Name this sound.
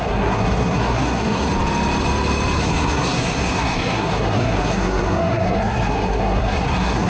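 go-kart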